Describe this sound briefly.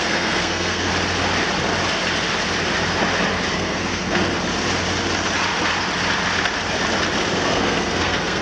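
Liebherr R960 high-reach demolition excavator's diesel engine running steadily under load while its long front breaks into a concrete building, with a continuous crackle and clatter of falling concrete and debris.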